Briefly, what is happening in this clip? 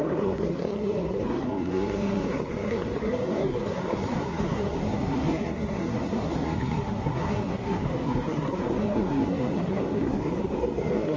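Motorcycle engine heard from the rider's own bike while riding in a group, its pitch rising and falling again and again as the throttle opens and closes and the gears change, over steady wind and road noise.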